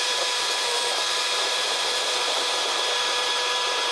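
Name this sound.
track loader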